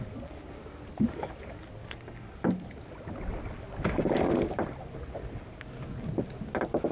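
Sounds aboard a small fishing boat: a low steady hum with scattered sharp knocks and thumps on the boat, and a louder rush of noise about three and a half seconds in.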